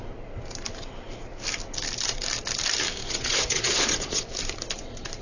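Foil wrapper of a Bowman Baseball trading-card pack crinkling and tearing as it is ripped open, a dense crackle from about one and a half seconds in until about four and a half seconds in. Before it, a few light clicks of cards being stacked.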